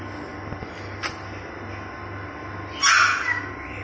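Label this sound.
puppy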